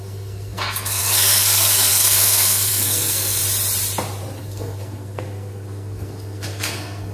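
Commercial espresso machine blowing off a burst of steam, a loud hiss lasting about three seconds that stops suddenly, over the machine's steady low hum. A couple of light clicks follow near the end.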